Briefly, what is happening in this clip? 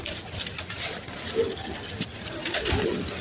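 Dry, gritty sand-cement crumbling in the hands and sifting through the fingers onto loose cement, a steady fine crackle of falling grains.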